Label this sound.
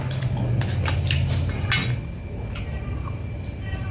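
spoon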